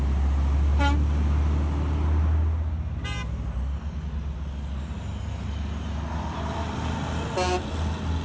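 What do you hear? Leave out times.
Heavy trucks passing with their diesel engines running, and a handful of short air-horn toots spread through.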